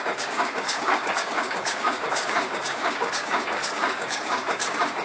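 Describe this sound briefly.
Old Ruston Hornsby stationary engine running at a steady speed, with a fast, even clatter of ticks and knocks.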